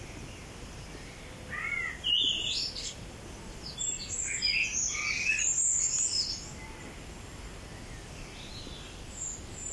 Dawn Chorus recorded in Wicklow, Ireland.